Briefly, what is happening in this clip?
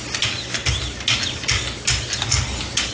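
30-micron diamond lapping film on Wicked Edge sharpening paddles stroked along a clamped knife blade, away from the edge only.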